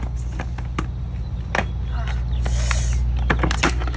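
Giant plastic surprise eggs being handled and pried apart: scattered sharp plastic clicks and knocks, the loudest near the end, with a short hiss a little past the middle. A steady low hum runs underneath.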